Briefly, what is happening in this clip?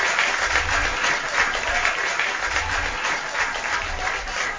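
Audience applauding.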